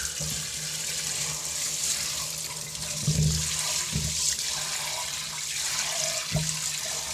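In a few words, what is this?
water tap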